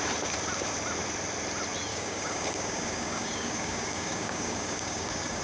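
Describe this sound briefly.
Outdoor summer ambience.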